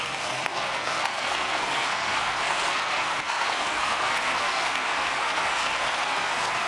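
A large audience applauding, steady and sustained.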